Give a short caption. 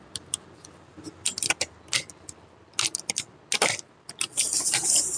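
Plastic flip-lock clamps and aluminium leg sections of a camera tripod being handled: scattered irregular clicks and clacks as the leg locks are opened and the legs are extended.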